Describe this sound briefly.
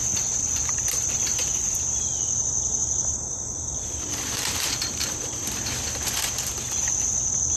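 Steady high-pitched insect chorus, like crickets.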